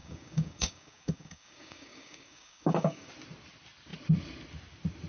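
Clicks and knocks of a Tomos moped's clutch parts being handled and fitted together by hand: a sharp click about half a second in, a short cluster of knocks past the middle and a few more near the end.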